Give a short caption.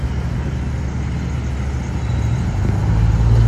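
Road traffic passing.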